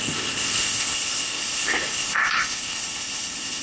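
Onion-tomato masala sizzling steadily in oil in a frying pan. A little after the middle come a few sharp knocks of a wooden spatula against the pan, the loudest sounds.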